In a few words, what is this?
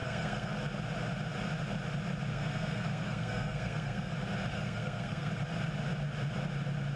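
engine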